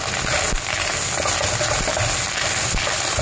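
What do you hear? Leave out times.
Minced meat and vegetables sizzling in oil in a non-stick pan while a wooden spatula stirs and scrapes, with scattered clicks of the spatula against the pan.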